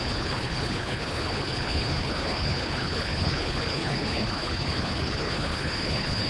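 Steady outdoor rushing noise with a steady high-pitched whine above it, unchanging throughout.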